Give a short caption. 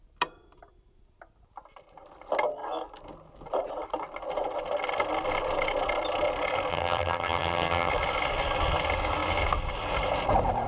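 Small air-cooled single-cylinder engine of a 1901 Indian Camelback replica being started.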